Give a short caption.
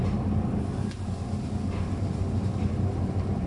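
Cooked rice tipped into a black steel wok and turned with a long metal ladle, the ladle scraping and clanking against the wok a few times. A steady low hum runs underneath.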